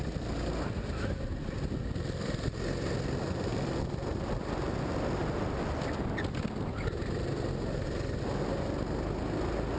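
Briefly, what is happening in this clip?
Go-kart engine running under throttle, its pitch rising and falling as the revs change, with wind buffeting the camera microphone.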